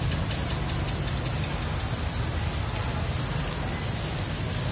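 Steady low rumble under a constant high hiss, with a short run of faint rapid ticks about half a second in.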